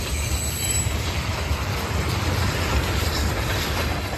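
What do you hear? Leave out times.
Freight train of tank cars and covered hoppers rolling past: a steady low rumble of steel wheels on rail.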